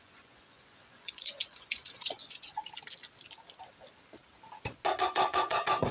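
Canned whole kernel corn and its liquid being dumped into a crockpot. A patter of kernels drops and splashes in, then near the end comes a quick run of about nine sharp taps.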